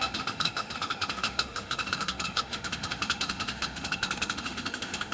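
The engine of a vintage Power-Ski sit-down personal watercraft idling while the craft floats, with a fast, even popping beat.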